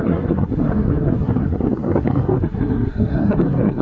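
Wind buffeting the camera microphone: a steady, rumbling noise without breaks.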